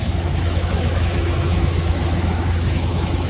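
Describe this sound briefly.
A small snowplow's engine running steadily as it clears the street, over a low, even rumble.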